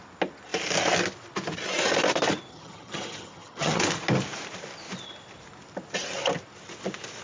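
Non-woven landscaping fabric being cut with a knife and handled: several short rasping rips and rustles, each under a second long.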